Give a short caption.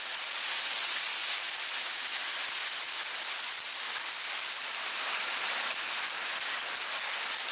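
Hailstorm with heavy rain pelting clay roof tiles and a lawn: a steady, dense hiss with scattered small ticks of stones striking.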